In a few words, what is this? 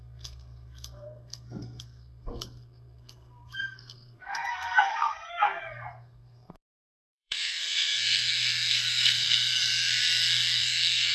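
hair clipper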